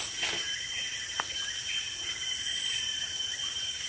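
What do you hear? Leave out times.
Rainforest insect chorus: several steady, high-pitched drones at once.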